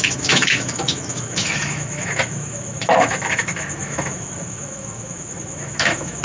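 Water scooped from a tub with a plastic dipper and poured over fishing rods: scattered splashes and light plastic knocks, the loudest about three seconds in and two more near the end. A steady high insect trill, like crickets, runs behind.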